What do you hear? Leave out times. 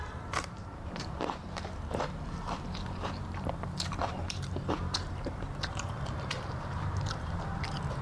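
Close-up eating sounds.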